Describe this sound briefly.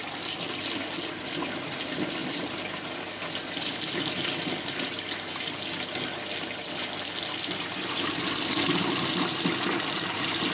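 Aquarium water draining from the overflow pipe into a sump container, a steady splashing rush.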